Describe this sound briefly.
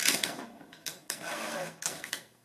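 Beyblade spinning tops launched one after another into a plastic stadium, clattering and knocking against each other and the stadium walls in irregular runs of sharp clicks and rattles, with short pauses between.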